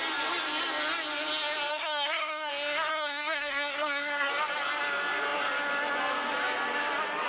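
Racing powerboat's engine running flat out as the boat speeds past, a steady note whose pitch wavers up and down.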